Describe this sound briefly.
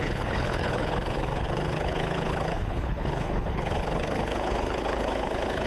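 Racing kart engine heard onboard at full throttle.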